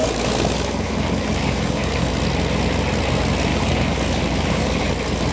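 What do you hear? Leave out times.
Heavy engine of a vintage rotary auger snow blower truck idling steadily.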